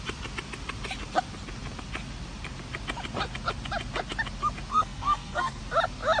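Fluffy puppy yipping and whimpering: short, high cries that each rise and fall, starting about three seconds in and coming quicker toward the end. Before them comes a run of quick, sharp clicks.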